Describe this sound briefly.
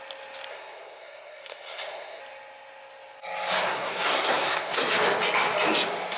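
Clutter being moved by hand. Scattered knocks and clicks come first.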